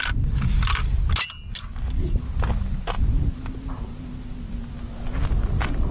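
A JP SCR-11 AR-style rifle being handled: a series of sharp metallic clicks and clanks, most in the first half, with wind rumbling on the microphone.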